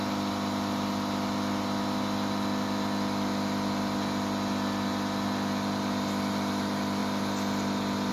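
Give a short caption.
Air compressor running steadily while its hose and inflation needle fill a flat basketball.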